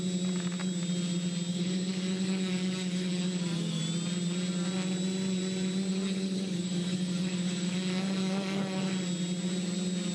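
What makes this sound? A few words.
RC aircraft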